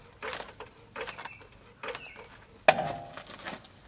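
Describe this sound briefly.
Light metallic clicks and knocks from a van's rear axle, leaf spring and lift block as the axle is jacked slowly up to line the spring's centre hole up with the block.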